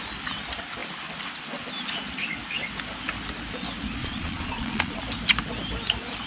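Scattered short bird chirps over a low steady background hum, with a few sharp clicks from people eating.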